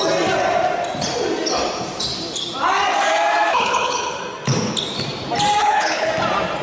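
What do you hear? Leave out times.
Live sound of a basketball game on a hardwood gym floor: the ball bouncing on the boards amid players' and coaches' shouts, all echoing in a large hall.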